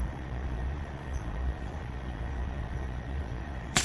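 Steady low rumble, then a single sharp air rifle shot near the end, with a brief ring after the crack.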